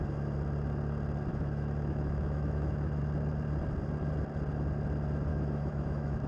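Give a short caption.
Suzuki DL650 V-Strom's V-twin engine running at a steady cruising speed, with wind and road noise.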